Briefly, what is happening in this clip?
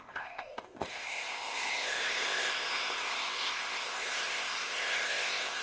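Dyson V8 Absolute cordless stick vacuum running on its maximum setting with a crevice nozzle: a steady rush of air under a high motor whine.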